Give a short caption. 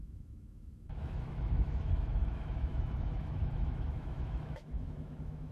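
Boat engine running under way with wind and sea noise.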